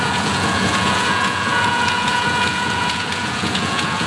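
Dense supporters' din: a drum being beaten and hand clappers rattling in a fast, constant clatter over crowd noise, with steady high tones held through it.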